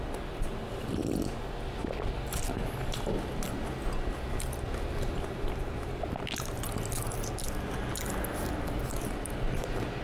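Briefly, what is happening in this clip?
Close-miked eating sounds.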